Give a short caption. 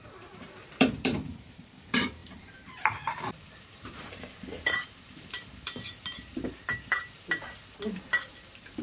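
Steel spoon stirring and scraping chicken curry in a metal pan, clinking irregularly against the pan's sides, over the sizzle of the frying curry.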